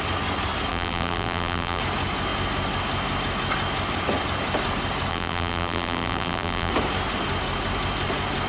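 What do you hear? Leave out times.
Chevrolet Impala SS's 5.3-litre V8 idling steadily, with a thin steady high whine over the hum.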